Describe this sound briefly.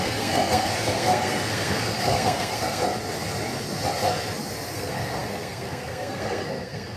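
Electric train running past close by.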